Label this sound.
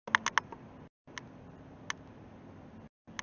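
clicks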